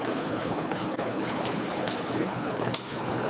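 Steady whoosh of fans running, with a couple of faint clicks a little under one and a half seconds in and one sharp click about two and a half seconds in, from the laser engraver's power button and key switch being switched off.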